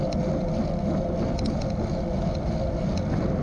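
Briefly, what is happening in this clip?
Steady wind noise on the microphone of a camera moving along a trail at about 10 to 17 mph, with a constant wavering hum underneath.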